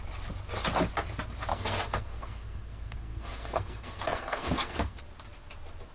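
Scattered soft rustles and light taps as cats move about around a fabric cat tunnel and a cardboard box, over a low steady hum.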